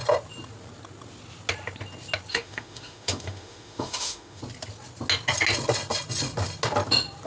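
Wooden spatula stirring dry pieces of cinnamon bark in a non-stick pan, with intermittent clicks and scrapes of bark and spatula on the pan; dried bay leaves are tipped in about halfway through and clatter in. The spices are being dry-roasted slowly on a low flame, with no oil, so there is hardly any sizzle.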